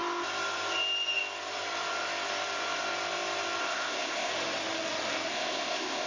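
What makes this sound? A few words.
electric chainsaw mill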